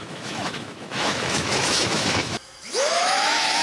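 Rushing noise, then about three seconds in the brushless motors and ducted propellers of a Reptile Cloud 149 cinewhoop FPV drone spin up on the ground. Their whine climbs quickly and settles into a loud, steady whine.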